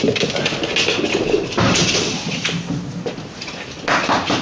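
French bulldog snorting and snuffling close to the microphone, with one loud bump just under two seconds in and a quick run of sharp clicks near the end.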